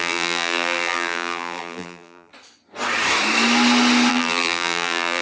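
Magimix Cook Expert food processor's blade motor pulsed twice to chop onion, garlic and ginger. The first burst lasts about two seconds. After a short pause, a second burst of nearly three seconds has a hum whose pitch rises and then falls.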